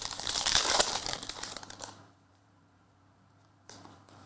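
Foil trading-card pack wrapper being torn open and crinkled for about two seconds, followed near the end by a brief softer rustle.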